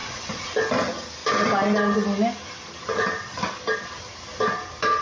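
A spoon stirring thick masala in a stainless steel pot, knocking and scraping against the pot's side about nine times; each knock sets the steel ringing briefly.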